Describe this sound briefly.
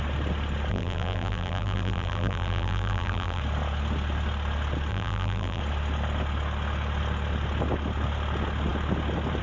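Cessna 152's four-cylinder Lycoming engine and propeller running steadily at low throttle just after start, heard from inside the cabin.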